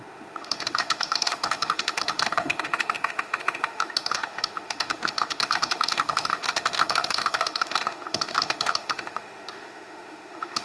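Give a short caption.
Fast typing on a slim, low-profile white computer keyboard. A few separate key clicks come first.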